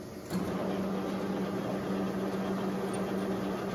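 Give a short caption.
1941 Monarch 12CK engine lathe.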